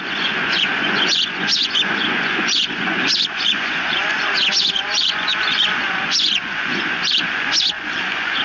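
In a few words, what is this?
osprey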